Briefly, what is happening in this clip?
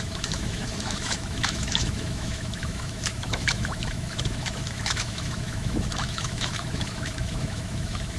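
Small outrigger fishing boat (jukung) at sea: a steady low rumble with a constant hum running through it, and water splashing and slapping against the hull again and again.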